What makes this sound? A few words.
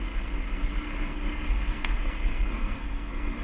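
motorcycle engine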